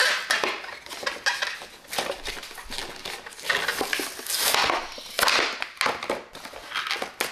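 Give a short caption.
Plastic blister pack and cardboard backing of a toy monster truck crinkling and crackling as hands pry and tear it open, in irregular bursts.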